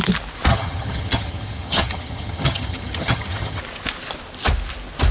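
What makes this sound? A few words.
soil tamping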